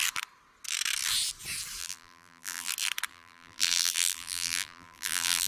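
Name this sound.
adhesive tape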